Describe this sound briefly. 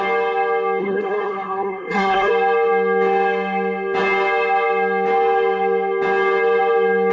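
A swinging church bell, rung by an electric ringing machine, starting to ring. Its first strokes come unevenly and grow louder as the swing builds.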